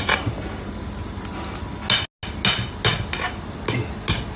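Repeated sharp metallic clinks of kitchen utensils against dishes, about two a second, with a brief gap a little past two seconds in.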